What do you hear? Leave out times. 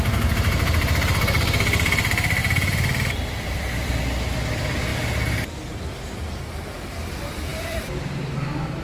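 A vehicle engine running steadily, with people talking indistinctly.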